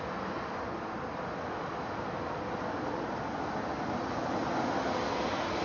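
Steady background road-traffic noise with no bird calls, growing slightly louder near the end.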